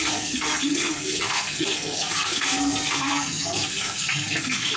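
Chopped onion sizzling and crackling in hot oil in a large steel pot as it is stirred with a ladle, frying until it browns.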